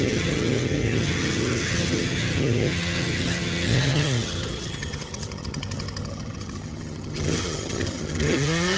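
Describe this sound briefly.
Chainsaw cutting dead trees, running hard in three spells with its pitch wavering as it works.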